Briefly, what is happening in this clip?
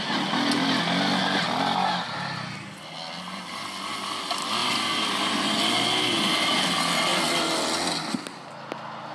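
Quad bike (ATV) engine revving hard and repeatedly, pitch rising and falling as the throttle is worked.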